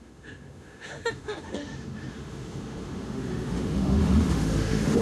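Jet ski engine and rushing water, starting low and building steadily louder over the last few seconds.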